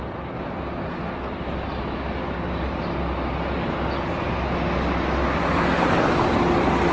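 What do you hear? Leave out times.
A motor vehicle approaching and passing close by.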